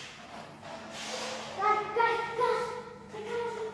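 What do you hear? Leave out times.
Children's voices talking and calling out in high-pitched tones.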